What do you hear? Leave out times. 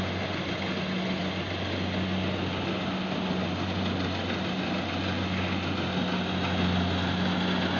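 Rice combine harvester's engine running steadily as the machine moves through the paddy cutting and threshing rice.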